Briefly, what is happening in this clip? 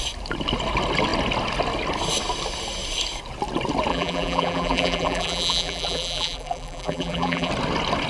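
Scuba regulator breathing underwater.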